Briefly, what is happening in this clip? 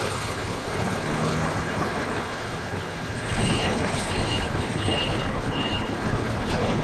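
Street ambience.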